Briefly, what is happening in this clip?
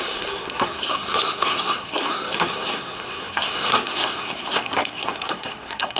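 Hand ratchet wrench clicking as a nut is turned on a trailer-hitch crossbar bolt.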